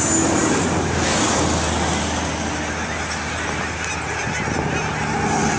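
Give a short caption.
A large flock of geese honking together in a dense, continuous chorus, with a low steady hum underneath.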